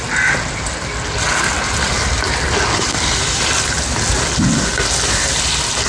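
Chicken, sweet corn and vegetable stuffing sautéing in oil in a clay kadai, sizzling faintly while a spatula stirs it, with scattered small scrapes and clicks of the spatula against the pot.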